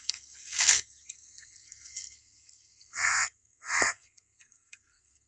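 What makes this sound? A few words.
crow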